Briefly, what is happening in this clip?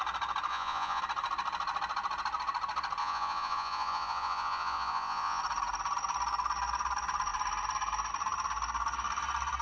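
Recorded Class 20 diesel engine sound from a Zimo MX645P22 sound decoder, played through the Bachmann model locomotive's small factory-fitted speaker as the model drives away under power.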